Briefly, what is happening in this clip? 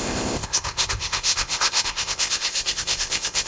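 Sandpaper rubbed by hand over a small aluminium part.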